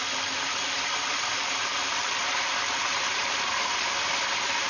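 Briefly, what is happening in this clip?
Water rushing through an opened sluice gate onto a homemade steel-drum water wheel, growing steadily louder. Later a steady low hum joins as the wheel turns and drives a belt-driven generator.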